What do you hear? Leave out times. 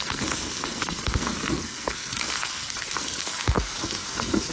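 Heavy rain falling and splashing on the street.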